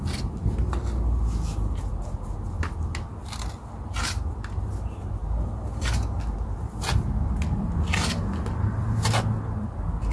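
Steel pointing trowel scraping lime mortar off a hawk and pressing it into brick joints: a string of short, irregular scrapes and clicks over a low steady hum.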